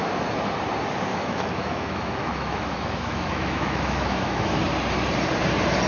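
Street traffic noise, with a vehicle's low engine rumble building from about two seconds in and growing slowly louder.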